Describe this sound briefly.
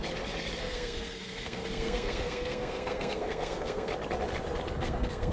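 Electric one-wheel board rolling over wet gravel. The hub motor's whine wavers gently in pitch with speed over the steady crunch and rumble of the tyre on the stones.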